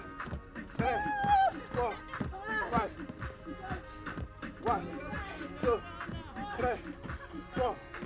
During afternoons in September, I found Hoersch Park in Dortmund peopled with community groups, young and old, doing their various exercises in the sports ground. This group caught my attention with an unfamiliar exercise of jumping on steps. A young sports man from Ghana called Thomas K Harry decided to dedicate his skills and experience to the well-being of the community free of charge.
you may also listen to an interview with Thomas and member of the group here:
Regierungsbezirk Arnsberg, Deutschland, 16 September 2020